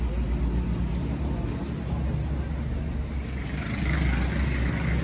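Steady low mechanical rumble, like a running motor or engine, with a faint hiss joining in about three and a half seconds in.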